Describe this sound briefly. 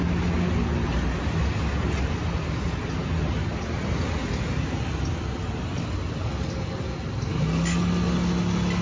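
Road traffic: a steady low rumble of car engines.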